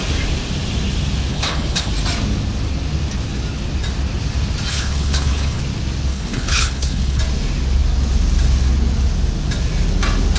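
Shrimp and fish fillets sizzling in sauce on a steel hibachi griddle, with a metal spatula and fork clinking and scraping on the griddle now and then; the sharpest clink comes about six and a half seconds in.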